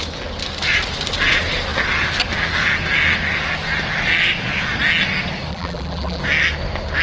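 Ducks quacking over and over in short, rapid calls as dogs chase them. The calls ease briefly about five and a half seconds in, then start again.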